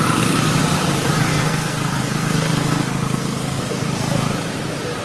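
A motor engine running steadily with a low hum, easing off a little near the end.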